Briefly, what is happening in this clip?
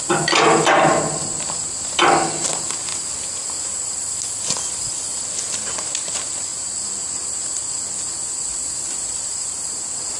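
Long wrench turning the nut of a 5/8-inch A325 bolt held in a Skidmore bolt tension calibrator.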